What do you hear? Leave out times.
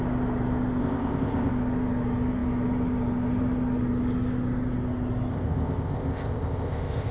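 A motor vehicle's engine idling with a steady low hum.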